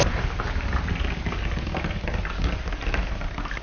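Water from a hose spattering on a sailboat's deck and porthole glass: a steady patter like rain.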